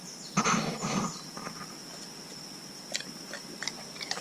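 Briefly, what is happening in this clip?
A dog biting into and chewing a dried banana chip.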